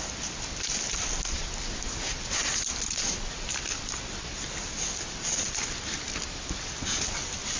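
A pronghorn moving right at the camera trap: irregular short scuffs and clicks close to the microphone, coming in small clusters every second or so, over a steady low rumble.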